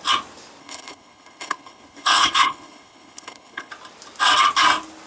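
Flat hand file scraping across the steel of a knife blank clamped in a bench vise, in three short bouts of two or three quick strokes each, about two seconds apart.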